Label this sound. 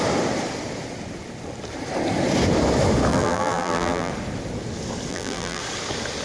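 sea waves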